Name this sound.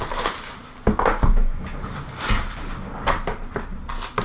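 card pack wrapper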